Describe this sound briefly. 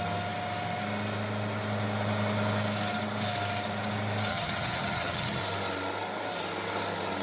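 Rayco stump grinder's engine running steadily under load as its cutter wheel grinds into a tree stump, throwing wood chips, with a whine that rises and falls a little as the wheel bites.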